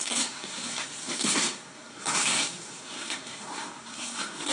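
Fingers picking and scratching at the packing tape and plastic wrap of a cardboard parcel, several short scratchy crinkles about a second apart.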